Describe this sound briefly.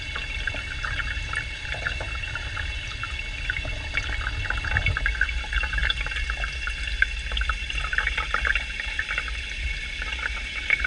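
Steady trickling and splashing of running water in a fish-rearing tank, with a low rumble underneath.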